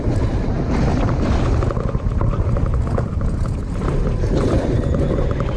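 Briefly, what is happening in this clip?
Steel roller coaster train plunging down its drop and running through the track at speed, recorded by an on-ride camera. Heavy wind rushing over the microphone blends with the train's rumble into a loud, steady roar.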